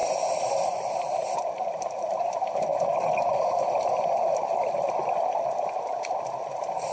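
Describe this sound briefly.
Scuba regulator breathing heard underwater.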